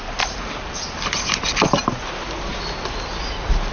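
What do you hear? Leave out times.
Meat cleaver chopping a cooked whole chicken into pieces.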